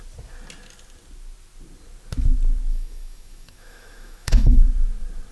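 Small wire cutters snipping thin hookup wires twice, about two seconds apart, each snip a sharp click followed by a dull knock.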